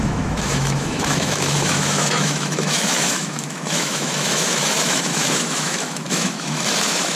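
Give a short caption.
Rummaging through a dumpster's contents: items being shifted and handled, with irregular knocks, rustles and clinks.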